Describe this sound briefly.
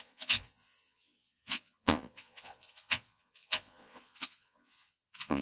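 Clothes iron knocking and clicking as it is set down and pushed across a padded ironing board while pressing a patchwork block, with irregular sharp knocks and softer handling noise between them.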